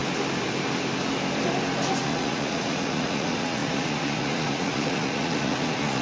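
A steady mechanical hum over an even hiss, with no change in pitch or level.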